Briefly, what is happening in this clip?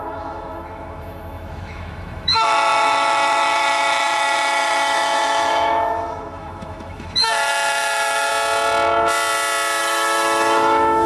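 Air horn of the approaching Norfolk Southern SD40-2 locomotive sounding long blasts.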